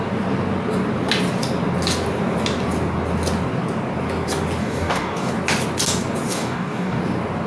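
Hands handling folded paper pieces and a plastic glue bottle: light rustling with scattered small sharp clicks, the loudest two close together a little past the middle.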